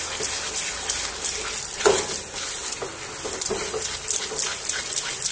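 Silicone spatula stirring thick, sugary cooked apple halwa in a nonstick pan: quick repeated strokes, about three a second, with one slightly louder stroke about one and a half seconds in.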